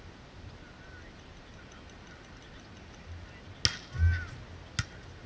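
Two sharp clicks about a second apart over a faint background, with a dull low thump and a short chirp-like sound between them.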